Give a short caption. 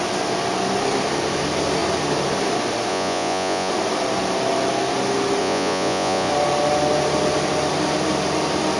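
Interior ride noise of a NABI 31-LFW bus under way: its Cummins L Gas natural-gas engine and ZF automatic transmission droning steadily with road noise.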